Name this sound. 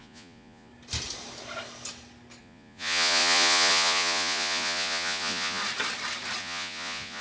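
mortar mixer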